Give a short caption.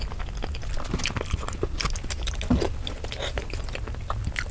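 Close-miked eating sounds: a bare hand squishing and scraping biryani rice and egg curry gravy together on a plate, with chewing and mouth clicks, sped up to double speed.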